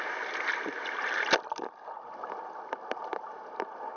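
River water rushing and splashing past the side of an inflatable raft, heard close to the water's surface. A sharp knock comes about one and a half seconds in, after which the rushing turns duller and quieter, with a few scattered sharp clicks.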